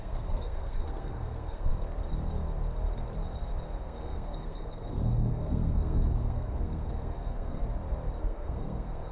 Utena, Lithuania, in the tubes
two metallic tubes found. two small omni mics. wind and snow.